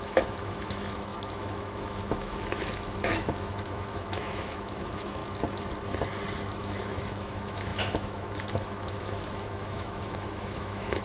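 A spoon stirring a simmering milk, grated-carrot and fox-nut pudding mixture in a pan on low heat, with a soft steady sizzle and occasional clicks of the spoon against the pan. A steady low hum runs underneath.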